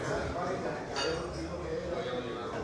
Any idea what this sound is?
Soundscapes > Indoors
This audio contains sounds inside a bar like conversations ,speeches, forks,glasses.